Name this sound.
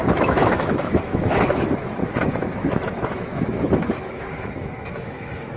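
vehicle engine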